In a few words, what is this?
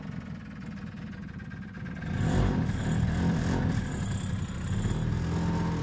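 car engine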